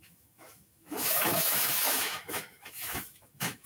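Loud rustling of a large wrapped flat item being carried and handled, starting about a second in and lasting about a second, then a few shorter, fainter handling noises.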